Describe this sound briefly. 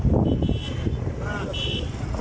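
Night street ambience: traffic and vehicle engines rumbling.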